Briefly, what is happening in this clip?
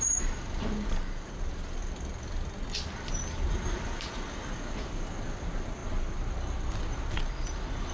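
Wind buffeting and road rumble picked up by a camera on the handlebars of an electric scooter riding along a city street.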